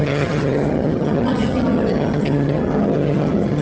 Modra CVUT Menza, lunchtime
students restaurant at the Technical Universty Prague.
February 2012